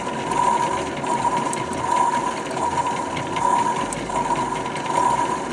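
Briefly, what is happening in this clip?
Battery-powered Casdon Washmatic toy washing machine running, its small electric motor whirring as it turns the drum of clothes, with a whine that pulses at a steady rhythm.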